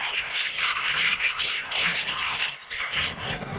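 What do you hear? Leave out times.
Budgerigars chattering and chirping without a break, a dense run of short squawky notes and warbles.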